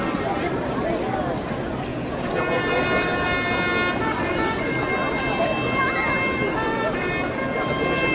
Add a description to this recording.
Crowdy holliday afternoon on the historical square of Krakov. At six p.m, everyday, a trompet player blows 4 times (once towards each cardinal direction) from the top of the cathedral’s tower. If the one toward the square can be clearly heard, the three others get more or less lost in the crowd’s rumor, but yet not completely.